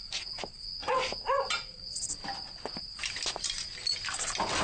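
Light clinks and knocks of metal pots, dishes and utensils being handled, with a dog barking twice in the background about one and a half seconds in.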